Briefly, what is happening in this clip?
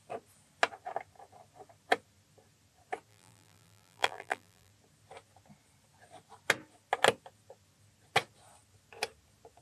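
Irregular small plastic clicks and taps, some sharp.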